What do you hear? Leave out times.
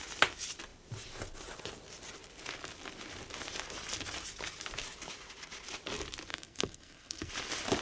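Reformed gym chalk being crushed and crumbled in bare hands: a continuous dry crunching and crackling.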